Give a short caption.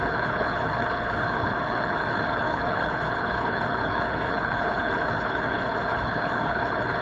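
Lil Buzzard ultralight's engine and propeller running steadily in flight, a constant drone with no change in pitch, mixed with wind rushing past the wing-mounted microphone.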